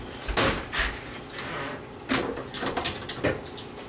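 One sharp knock about half a second in, then a run of lighter clicks and clatters: utensils and fittings being handled at a kitchen counter.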